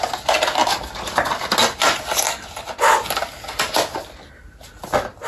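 Box packaging handled by hand: quick rustles and sharp clicks of cardboard and plastic as a plastic miniature is worked back into its small box, with a short lull about four seconds in.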